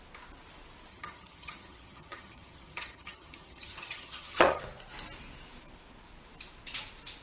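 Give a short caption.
Small side cutters snipping the excess wire leads of newly soldered capacitors on a TV power supply board. About a dozen sharp snips come at irregular intervals.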